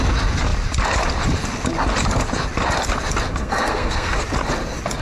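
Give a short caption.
Downhill mountain bike descending a rough dirt trail at speed: wind buffeting the mounted action camera's microphone, tyres scrubbing the dirt, and frequent knocks and rattles from the bike over roots and bumps.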